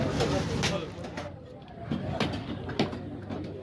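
Knife chopping through fish head on a wooden chopping block: three sharp chops, about a second in and then two more a little over half a second apart, with voices in the background during the first second.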